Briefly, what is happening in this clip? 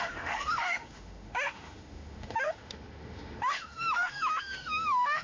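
A netted stray dog crying and yelping in distress: a series of short, high yelps.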